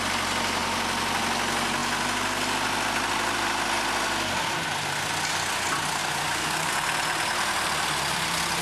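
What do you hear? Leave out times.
Caterpillar forklift engine idling steadily.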